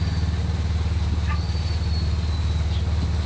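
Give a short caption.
Motorcycle engine of a tricycle running steadily at cruising speed, heard from inside its sidecar, with a steady hiss of wind and road noise over it.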